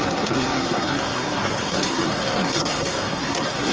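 Steady road and engine noise heard from inside a moving car, with one faint click about three and a half seconds in.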